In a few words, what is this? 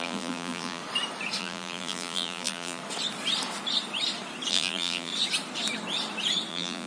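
birds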